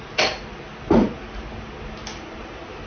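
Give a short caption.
A few scattered knocks and clicks from someone rummaging for a cord and moving about a room.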